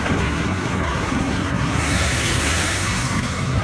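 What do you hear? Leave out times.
Diesel engine of a Botchan train replica steam locomotive idling with a steady low hum.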